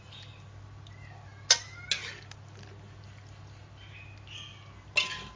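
A spatula knocking against an aluminium wok and a glass serving bowl while stew is scooped out: three sharp clinks, two close together about two seconds in and one about five seconds in, each with a short ring. A steady low hum runs underneath.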